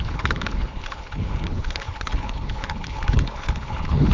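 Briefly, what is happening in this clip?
Wind noise on the microphone and a bicycle rattling over a rough dirt path at close to 20 mph, with many small clicks and knocks from the bike.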